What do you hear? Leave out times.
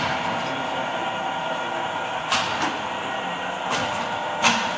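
Steady mechanical hum and whine of a working cutaway truck axle display.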